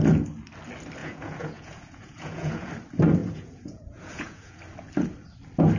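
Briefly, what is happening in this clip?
Hands washing and squeezing mustard greens in a shallow metal tray of water: soft sloshing and rustling of wet leaves.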